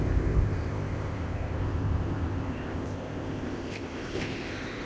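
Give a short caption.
Road traffic on a city roundabout.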